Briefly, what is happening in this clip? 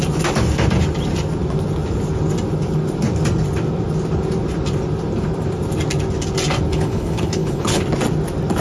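Chickens moving about on a wooden perch.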